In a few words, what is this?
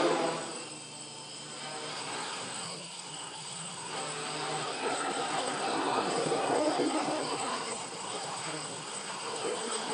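quadcopter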